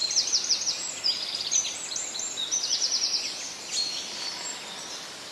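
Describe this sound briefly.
Many small birds chirping and trilling.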